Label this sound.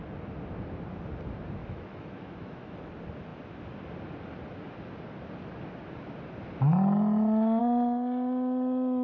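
wind, yell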